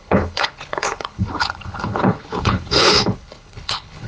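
Crinkling and rustling of a sealed clear plastic pouch being handled and pulled at to get it open: a run of short crackles, with a longer, louder rustle about three seconds in.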